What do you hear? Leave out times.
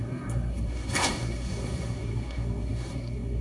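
Generator rotor being handled and slid into the housing onto the engine crankshaft.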